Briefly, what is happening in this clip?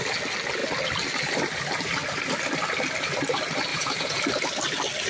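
Small mountain creek trickling, a faint steady running of shallow water.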